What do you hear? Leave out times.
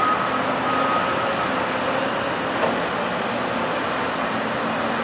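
Diesel engine of a Caterpillar excavator running steadily under work. A backup alarm beeps over it in three spells of evenly spaced beeps.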